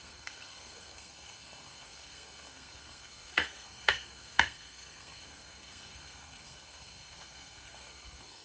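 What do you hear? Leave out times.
Wooden mallet striking a chisel that cuts into wood: sharp knocks in quick runs of two to five.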